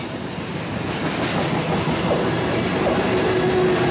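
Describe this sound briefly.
A diesel freight locomotive sounds its horn in a few blasts over a low engine rumble as it nears and passes.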